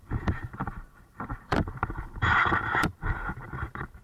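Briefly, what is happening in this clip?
Handling noise on a hand-held camera.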